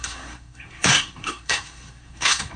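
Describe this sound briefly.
A series of sharp clicks and snaps as the thin sheet-steel frame of a TV screen panel is prised loose from its latches.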